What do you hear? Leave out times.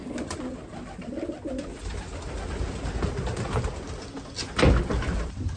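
Pigeons cooing in a small coop.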